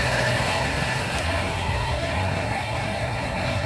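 A motor running with a steady low hum and a faint whine that slides slowly down in pitch over the first two seconds.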